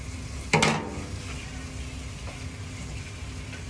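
Sautéed vegetables sizzling steadily in a stainless saucepan on a gas burner, with a low hum underneath. Just under a second in, a single sharp clatter: the wooden spoon set down in the stainless steel sink.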